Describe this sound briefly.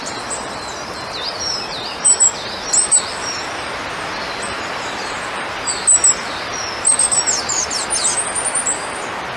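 High, thin calls of long-tailed tits: many short notes in quick runs, some sliding downward, over a steady background hiss.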